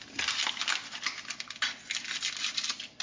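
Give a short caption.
Jell-O packaging being opened: an irregular run of crinkling, rustling and tearing of paper and plastic.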